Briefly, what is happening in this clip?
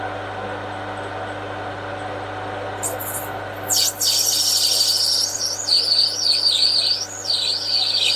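Metal lathe running steadily as it turns a brass bar, a constant hum with several fixed tones.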